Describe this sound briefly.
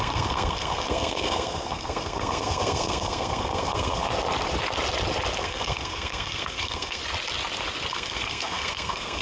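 Wind rumbling on a handheld microphone, with scattered light clicks and thuds of footsteps over grass and gravel.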